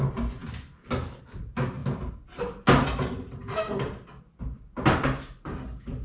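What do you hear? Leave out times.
Clatter of demolition rubble and hand tools being worked: irregular knocks, scrapes and thuds.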